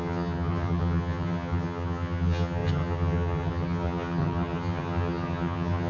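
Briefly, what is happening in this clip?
Steady low rumble of a running motor, its pitch wavering a little.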